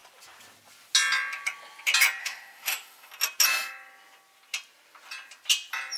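Sharp metal clanks, each with a short ringing tone, coming roughly once a second as a floor jack works a semi-truck fuel tank up into its mount.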